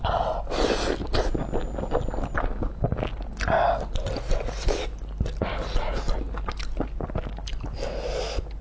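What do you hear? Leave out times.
Close-miked eating of thick spicy noodles: repeated loud slurps of noodle strands, with wet chewing and short sharp mouth clicks and smacks between them.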